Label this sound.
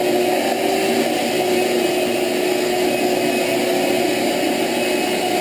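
vacuum cleaner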